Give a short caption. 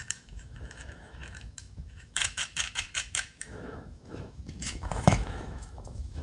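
Light clicks and clinks of small metal guitar wiring parts, potentiometers and a control plate, being handled on a bench.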